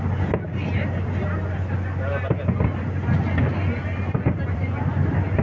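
Fireworks display bursting in irregular bangs over a murmur of people's voices, with a steady low rumble of wind on the microphone.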